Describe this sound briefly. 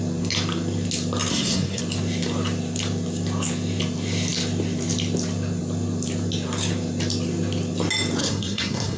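Metal fork clinking and scraping against a bowl of french fries while eating, in irregular sharp clicks, over a steady low hum.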